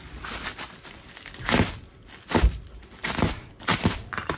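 Bubble-wrapped parcel being cut open with a piece of glass: a handful of sharp strokes, roughly one a second, starting about two seconds in.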